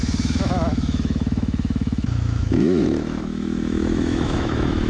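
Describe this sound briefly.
Supermoto motorcycle engine running at steady throttle while the bike is ridden in a wheelie, its pitch held with slight wavering.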